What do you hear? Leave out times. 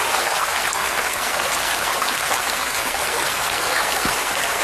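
A small stream flowing steadily, an even, gentle babble of running water.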